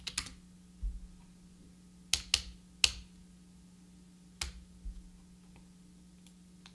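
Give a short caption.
Computer keyboard keys typed in a few short clusters of clicks, entering a ticker symbol to switch the chart.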